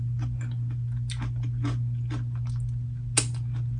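A person chewing crunchy Cheetos pretzels with the mouth closed: a quick, irregular run of small crunches, with one sharper, louder snap a little over three seconds in.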